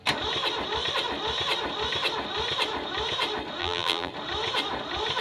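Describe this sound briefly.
Three sharp clicks.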